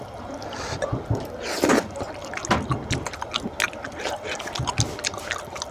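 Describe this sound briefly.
Close, wet chewing and lip-smacking with many small clicks, and squelching as curried goat-head meat is pulled apart by hand.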